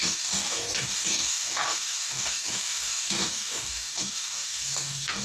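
Chopped garlic and onion sizzling in hot oil in a metal wok, with a spatula scraping and tapping against the pan in irregular strokes about twice a second.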